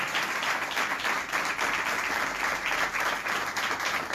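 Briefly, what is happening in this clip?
A small crowd of about twenty people applauding.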